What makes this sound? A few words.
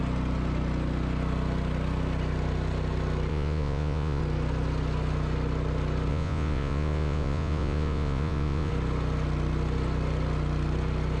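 small engine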